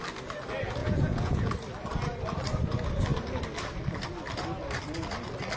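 Horses' hooves clip-clopping on a paved road as a column of riders walks past, under people talking.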